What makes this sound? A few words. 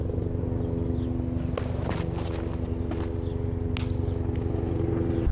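baseball glove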